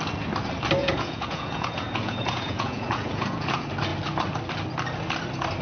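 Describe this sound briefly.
Hooves of a pair of carriage horses clip-clopping steadily on a paved street as they pull a horse-drawn carriage at a walk.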